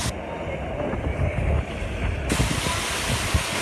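Pool fountains and water jets splashing, with wind buffeting the microphone in an uneven rumble.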